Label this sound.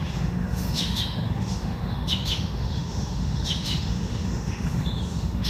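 bird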